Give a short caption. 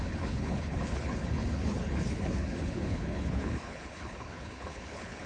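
Freight train rolling past.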